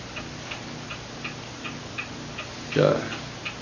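A clock ticking steadily and faintly, a little under three ticks a second, over a faint low hum; a man's brief 'uh' comes near the end.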